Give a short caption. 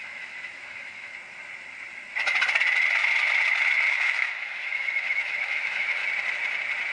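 LokSound 4 DCC sound decoder playing a locomotive engine sound through a small 4-ohm speaker on an ESU decoder tester, thin and tinny with little bass.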